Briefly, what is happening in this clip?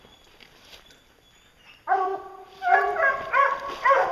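Hunting hounds baying.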